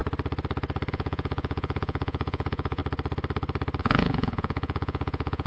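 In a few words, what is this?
dirt bike engine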